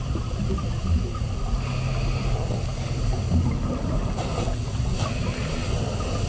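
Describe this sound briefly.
Underwater audio from a camera housing: a steady low rumble of fast-flowing spring water.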